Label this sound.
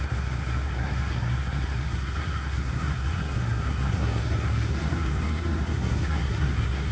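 motorcycle engine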